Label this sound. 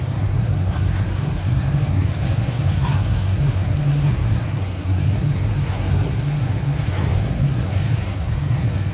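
kitchen appliance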